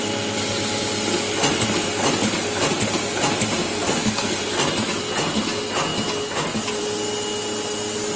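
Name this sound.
creasing machine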